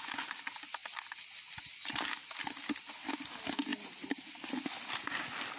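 Goats eating corn kernels from a hand and a plastic bucket: a busy run of crunching, clicking and rustling, with a few short low sounds around the middle, over a steady high hiss.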